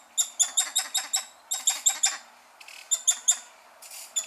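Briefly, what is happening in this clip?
Titi monkeys (Callicebus donacophilus) giving chirrups: short, sharp, high bird-like chirps that come in quick runs with pauses between, over a steady background hiss.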